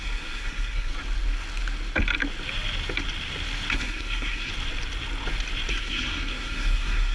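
Small sailboat under way in choppy water: a steady rush of water along the hull with wind rumbling on the microphone, and a few sharp clicks about two and three and a half seconds in.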